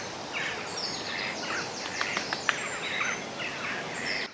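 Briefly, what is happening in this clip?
Dawn chorus of many songbirds singing at once in dense, overlapping chirps and trills.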